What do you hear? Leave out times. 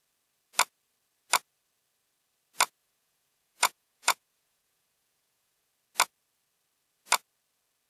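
Computer mouse clicking.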